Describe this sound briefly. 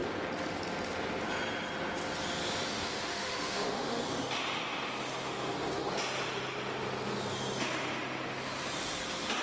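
A CNC punch press working steel plate.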